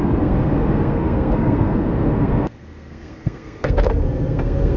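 Steady rumble and road noise inside a moving car. It drops away suddenly about two and a half seconds in and returns about a second later, with a few sharp clicks.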